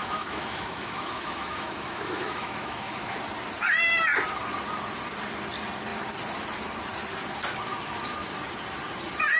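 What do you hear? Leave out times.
A few short, high bird chirps over a steady hiss.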